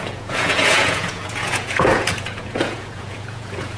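Tissue paper rustling and crinkling as it is pulled aside in a cardboard shoebox, with a sharp knock about two seconds in and a few lighter clicks as the shoes are handled.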